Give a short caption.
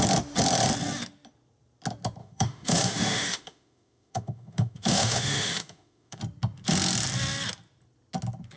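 Cordless impact driver with a 14 mm socket running out the Loctited bolts that hold the ring gear to a Can-Am Smart-Lock front differential hub.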